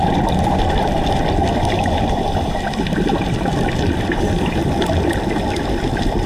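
Muffled underwater rushing noise picked up by a diving camera in its housing, with faint scattered clicks.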